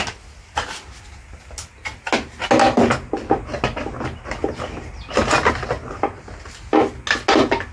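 Black plastic engine shroud of a Briggs & Stratton mower engine being pushed back into place by hand: irregular knocks and clicks of plastic on plastic and metal.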